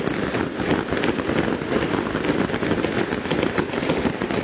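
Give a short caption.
Aerial fireworks display: a dense, unbroken barrage of shell bursts and crackle, many bangs overlapping with no pause between them.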